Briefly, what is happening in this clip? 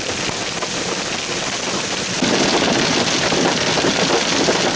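Heavy hail of about one-inch stones pelting down, a dense, steady clatter of countless stones striking the ground and pavement.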